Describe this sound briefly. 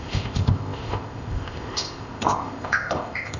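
Computer keyboard typing: light, irregular key clicks as numbers are keyed into a calculator.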